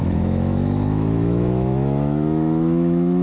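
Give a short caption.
450cc single-cylinder four-stroke supermoto race bike engine heard onboard at race pace. It revs up and down quickly through a run of tight corners.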